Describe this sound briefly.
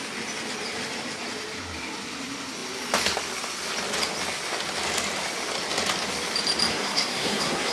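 Motorised Lego trains running on plastic Lego track: the motors whirring and the plastic wheels rolling over the track, with a few sharp clicks.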